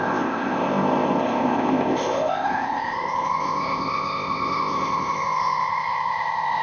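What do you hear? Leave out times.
A 2014 KME Severe Service fire engine's siren.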